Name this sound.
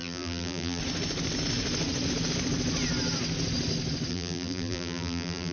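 drone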